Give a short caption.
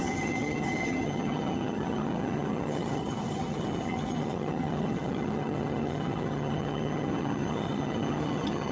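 Kaohsiung Circular Light Rail tram (CAF Urbos 3) rolling past on curved track, its wheels squealing in high steady tones over the running rumble.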